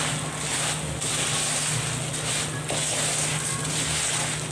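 Spatula stirring sesame seeds and crushed peanuts into sticky hot jaggery syrup in a metal kadhai, scraping and rustling in repeated strokes, with one sharp click about two and a half seconds in. This is the mixing stage of til laddu, with the heat off.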